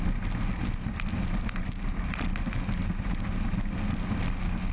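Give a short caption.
A 200 hp outboard motor on a 6 m RIB running steadily at cruising speed, a constant low drone, mixed with the rush of wind and water against the hull and the microphone.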